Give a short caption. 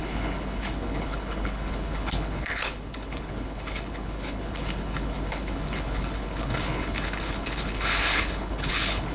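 Handling noise from unpacking a phone screen: a cardboard box and a bubble-wrap bag rustling and crinkling, with a few sharp clicks and taps, over a steady low hum.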